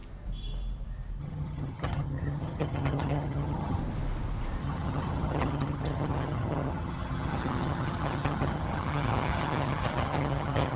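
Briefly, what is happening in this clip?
Wind buffeting the microphone of a bike-mounted camera, over street traffic and road noise while riding a bicycle through city streets.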